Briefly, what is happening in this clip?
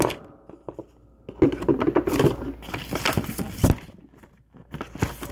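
Rustling, brushing and a few light knocks from a hand and arm handling things on a tabletop close to the microphone, in three uneven bursts.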